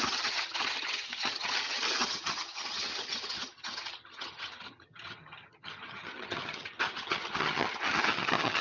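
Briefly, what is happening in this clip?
Lay's foil-lined chip packets crinkling and rustling as they are handled and opened by hand, a dense, continuous crackle with a couple of brief pauses.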